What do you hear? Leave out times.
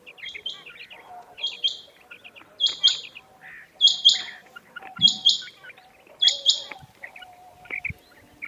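Female quail calling: a fast, faint run of short notes.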